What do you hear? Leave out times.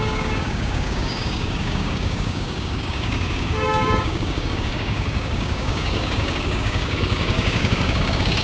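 Street traffic of passing auto-rickshaws and motorcycles.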